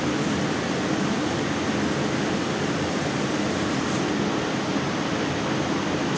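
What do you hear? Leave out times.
CNC laser cutting machine cutting a metal sheet, running with a steady hum and hiss.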